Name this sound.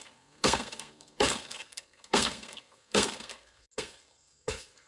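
machete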